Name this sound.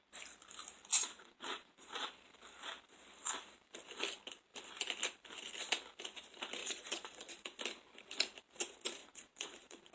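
snack wrapper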